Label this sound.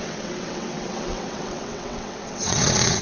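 breathing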